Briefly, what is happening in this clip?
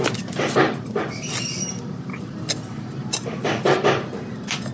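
Small steel trowel scraping and tapping wet cement mortar onto a cement stove rim, a series of short scrapes and clicks.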